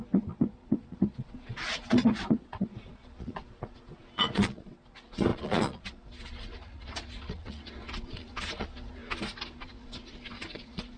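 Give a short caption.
Metal hand tools knocking, tapping and clinking against a cast-iron Wilton bullet vise body as it is taken apart.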